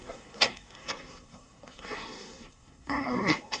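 Scattered metallic clicks and scrapes of a wrench and hands working a long clamp bolt on a metal antenna mounting bracket, with a louder metallic stretch a little after three seconds in. The bolt is cranked down too tight to turn.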